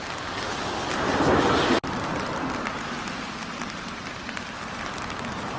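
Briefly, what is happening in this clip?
Steady rain ambience.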